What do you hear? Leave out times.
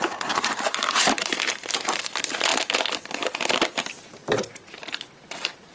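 A few sharp clicks as a small cardboard blind box is opened.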